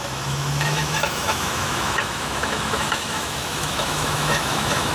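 Pork chops sizzling in a hot cast iron grill pan, with a few sharp clicks of metal tongs against the pan.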